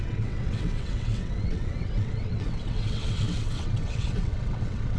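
Boat motor running steadily at trolling speed, a continuous low hum under a rush of wind and water.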